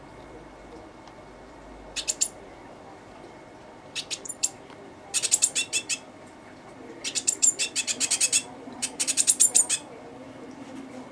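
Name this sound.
blue tit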